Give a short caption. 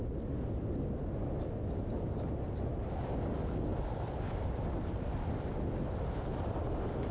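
Steady wind rumble buffeting the camera microphone as the skier moves downhill.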